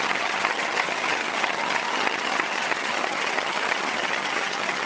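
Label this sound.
audience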